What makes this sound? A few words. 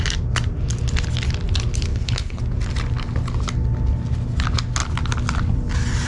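food pouch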